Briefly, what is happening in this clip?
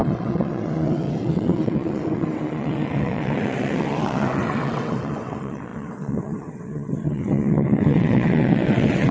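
Traffic passing at speed on a highway: tyre and engine noise swells and fades as vehicles go by one after another.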